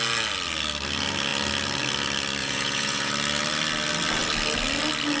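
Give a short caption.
Demolition derby car's engine running loud, heard from inside the stripped cab.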